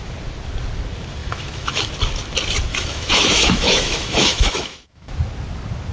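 Coyote footsteps rustling and crunching through dry leaf litter: a run of crackling steps, loudest about three and a half seconds in, that cuts off abruptly about five seconds in.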